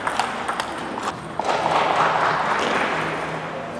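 Table tennis rally: the ball clicking off paddles and table at a quick, even pace, stopping about one and a half seconds in, followed by a swell of noisy hall sound.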